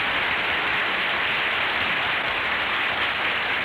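Studio audience applauding steadily, the entrance applause greeting a cast member's arrival on a live radio comedy show. It is heard through an old, narrow-band broadcast transcription that sounds muffled and lacks the top end.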